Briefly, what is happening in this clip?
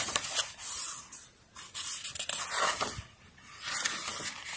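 Paper pages of a bound booklet being turned and rubbed by fingers.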